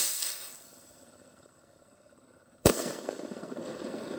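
A small stick rocket firework launching with a loud hiss that dies away within about a second. About two and a half seconds in comes the sharp bang of its burst in the air, with a rumbling echo trailing on after it.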